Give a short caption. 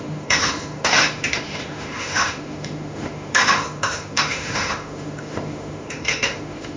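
A metal fork clinking and scraping against a stainless steel plate while eating, in irregular clusters of sharp clicks and short scrapes with quieter gaps between.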